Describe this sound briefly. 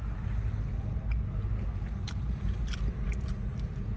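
Close-up eating sounds of a burrito being handled and chewed.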